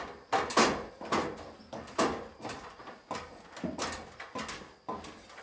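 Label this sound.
ladder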